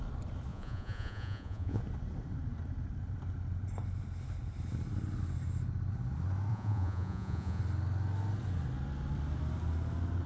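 Yamaha motorcycle engine running steadily at low road speed, heard from on board the bike. It pulls harder for a couple of seconds about halfway through, then settles back to a steady hum.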